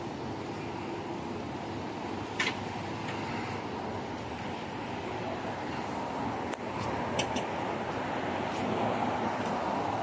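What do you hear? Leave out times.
Steady road traffic noise on a city street, cars running past, with a few brief sharp clicks.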